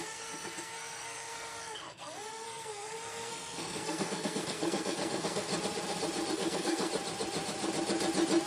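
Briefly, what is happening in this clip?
Cordless hand drill turning a line boring bar: a steady motor whine with a rapid rattle from the cutter in the bore.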